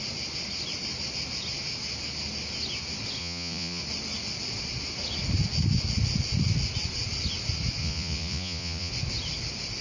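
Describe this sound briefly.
Cicadas singing in a steady, dense chorus, with short falling chirps scattered over it. A few bursts of low rumble break in.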